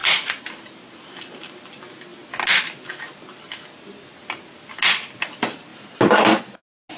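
Handheld corner rounder punch snapping through paper as corners are rounded: four sharp snaps about two and a half seconds apart, the last one longer and doubled.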